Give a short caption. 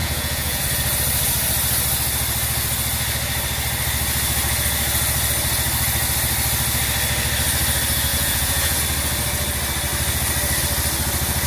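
Large band sawmill running steadily, its blade cutting lengthwise through a teak log as the log is fed along.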